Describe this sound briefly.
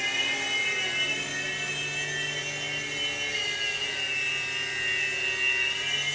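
Revell Rotobot 3-channel micro RC helicopter in flight: its small electric motors and rotors give a steady high whine whose pitch drifts up and down a little as it flies.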